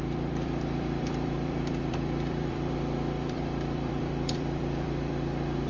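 Steady machine hum made of several constant low tones, with a few faint short clicks of calculator keys being pressed.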